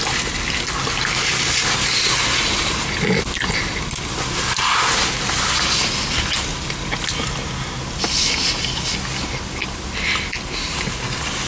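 Close-up chewing and biting of a brisket sandwich: soft, scattered mouth clicks and smacks, with a few louder ones, the loudest about three seconds in.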